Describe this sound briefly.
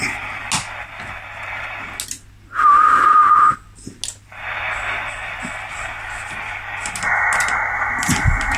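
Shortwave receiver hiss from a transceiver's speaker, band noise in a narrow voice passband. It cuts out and comes back with sharp clicks as the rig is keyed.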